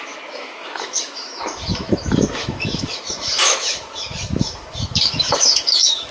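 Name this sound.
finch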